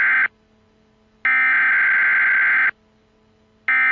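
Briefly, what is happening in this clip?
Emergency Alert System SAME header.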